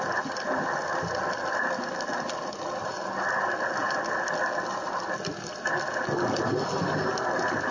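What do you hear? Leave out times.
Underwater reef ambience.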